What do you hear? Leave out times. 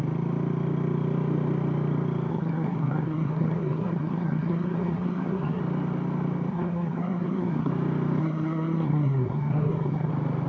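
Small motorcycle engine running steadily while riding over a rough dirt track.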